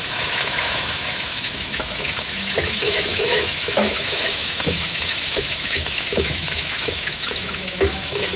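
Chilli mushroom frying in hot oil in a pan: a steady sizzle, with a spatula stirring and scraping and a few short knocks against the pan, the loudest near the end.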